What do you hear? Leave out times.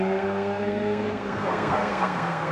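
Mazda Eunos Roadster's four-cylinder engine driven hard up a hillclimb course, its revs climbing and dropping back at gear changes several times.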